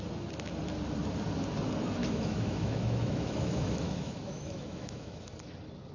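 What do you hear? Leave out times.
City bus engine running under way, heard from inside the bus, a low steady rumble whose pitch climbs a few times as the bus accelerates, along with the noise of surrounding traffic.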